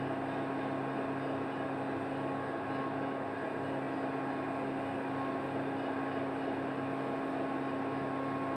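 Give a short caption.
Tugboat's diesel engine running steadily: an unbroken drone with a constant low hum.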